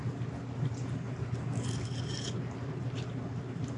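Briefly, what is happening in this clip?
Fillet knife cutting along the backbone of a black sea bass, a few short scraping strokes as the blade works through the flesh toward the spine, over a steady low hum.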